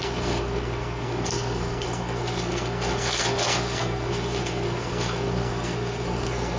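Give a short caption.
Scattered soft clicks and mouth noises of someone eating fast food.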